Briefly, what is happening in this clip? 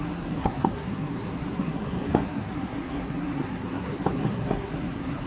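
Marker pen writing on a whiteboard: faint squeaks of the strokes and several sharp taps as the tip meets the board, over a steady low room hum.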